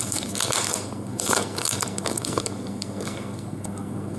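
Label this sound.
foil wrapper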